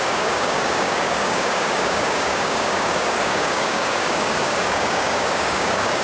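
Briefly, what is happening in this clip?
Fast river water rushing and churning over rocks in a steady, unbroken roar of white water.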